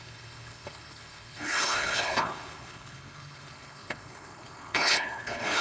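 Metal spatula scraping across the steel cooktop of a Camp Chef flat-top griddle, pushing pieces of meat onto a sheet pan: three scrapes, one about one and a half seconds in and two close together near the end, with a few light metal clicks. Under it the meat sizzles steadily on the hot griddle.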